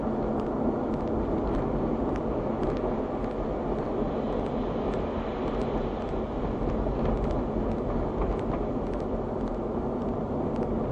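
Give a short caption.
Steady road and tyre noise with engine hum, heard from inside a car driving on a slushy highway.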